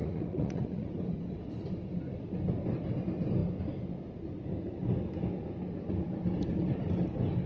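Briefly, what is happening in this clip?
Airliner cabin noise heard from a window seat near the wing: the turbofan engine and rushing airflow make a steady, deep rumble with a hum during the descent to landing.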